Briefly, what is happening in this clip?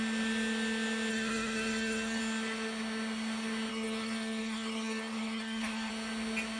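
Homemade CNC router carving a block of carving wax: its spindle motor runs with a steady whine while the cutting bit mills the wax, with a few faint ticks from the cutting. The sound swells slightly now and then as the cut moves.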